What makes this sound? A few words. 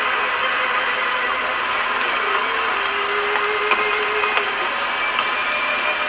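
room noise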